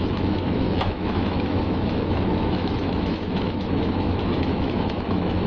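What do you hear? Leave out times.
Steady rain-like rush of water splashing against the sea alongside a tuna fishing ship, over a low steady hum from the ship. Scattered clicks and knocks run through it.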